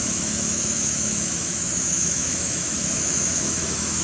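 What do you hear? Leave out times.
Steady outdoor background: a continuous high-pitched drone with a slight waver over a low rumble, with no distinct calls or knocks standing out.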